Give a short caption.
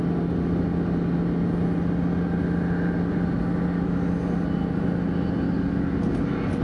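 DB class 641 'Walfisch' diesel railcar running at speed, heard from inside the passenger cabin: a steady engine drone over the rumble of wheels on track.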